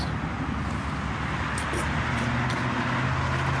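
Steady outdoor background noise with a low hum that grows slightly stronger about halfway through.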